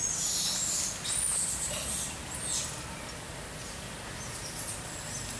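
A few short, very high-pitched squeaky animal calls, each rising and falling in pitch, scattered through a few seconds.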